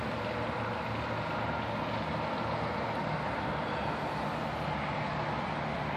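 Steady rushing background noise with a faint low hum, unchanging throughout.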